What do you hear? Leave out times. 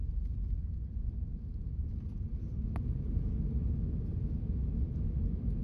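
Steady low rumble inside the cabin of an Airbus A380 on its landing roll, spoilers raised.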